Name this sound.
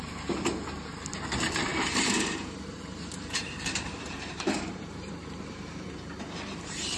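truck engine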